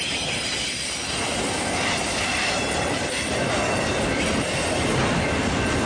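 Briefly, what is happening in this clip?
Freight train of autorack cars rolling past, steel wheels on the rails making a steady, loud rolling noise with thin high squealing tones above it.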